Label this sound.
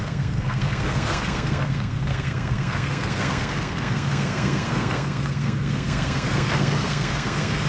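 wind noise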